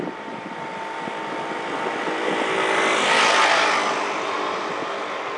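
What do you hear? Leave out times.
Aircraft passing overhead.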